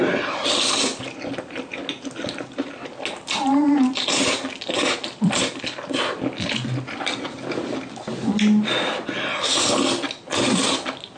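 Close-miked slurping of saucy black-bean-sauce instant noodles, in several noisy slurps: one about half a second in, one around the middle, and a run of longer ones near the end. Between them are wet chewing and mouth clicks and a couple of short low hums.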